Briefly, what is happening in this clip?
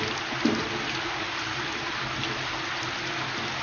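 Pisang molen deep-frying in a steel wok: hot oil sizzling steadily, with scattered clicks of a spatula and tongs against the pan.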